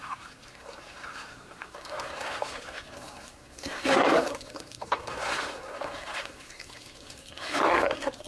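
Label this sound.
water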